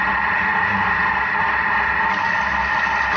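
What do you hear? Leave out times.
A few knocks and clicks as the processor bowl is set in place.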